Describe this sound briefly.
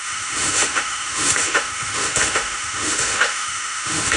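Kitchen knife chopping cucumber on a wooden cutting board: irregular taps of the blade against the board.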